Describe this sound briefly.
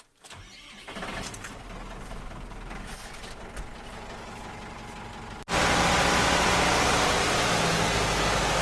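Diesel tractor engine running.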